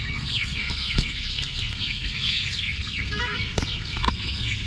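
Many birds chirping together, a dense stream of quick falling chirps, over a low rumble, with a few sharp clicks from handling the scale.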